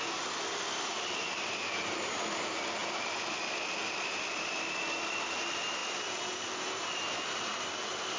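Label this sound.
power tool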